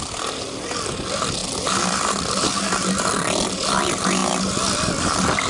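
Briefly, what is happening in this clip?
Corded electric drill spinning a homemade tulip-auger mixer through wet, coloured mortar in a plastic bucket.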